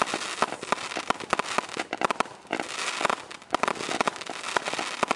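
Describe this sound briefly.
Hallmark Ruby Phoenix 500-shot firework cake firing continuously.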